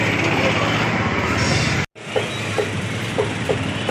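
Steady street background noise with traffic. After a brief cut about halfway through, live chickens give about five short rising calls, roughly one every half second.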